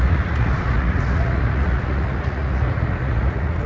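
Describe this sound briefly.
Steady, even outdoor background rumble, mostly low in pitch, with no distinct events standing out.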